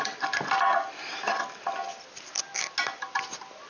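A metal tool prying at a small rusted metal nut that has been drilled through to split it, giving scattered light metallic clicks, scrapes and short clinks, the sharpest about three seconds in.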